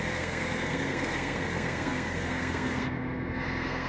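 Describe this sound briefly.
Diesel engine of a Case backhoe loader running steadily as it digs soil and loads it into a tractor trolley.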